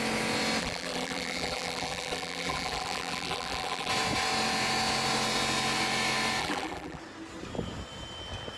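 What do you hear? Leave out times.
Diesel engine of a JCB telehandler running steadily under load as it carries a raised pallet of boxed cabinets.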